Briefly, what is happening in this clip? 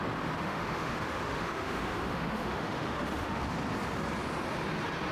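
Steady motorway traffic noise: cars passing on wet asphalt, their tyre noise on the wet road surface.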